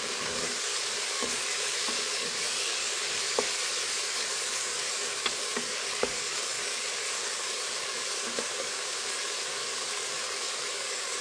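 Tripe and chopped vegetables sizzling steadily in the hot inner pot of a Moulinex Cookeo electric multicooker, as the tripe gives off its water and it boils away. A few short knocks come from a wooden spoon stirring against the pot.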